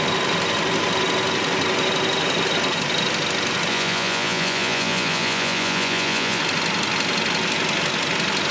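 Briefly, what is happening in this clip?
A 2008 Ford Focus's 2.0-litre four-cylinder engine idling steadily, heard up close from above the open engine bay.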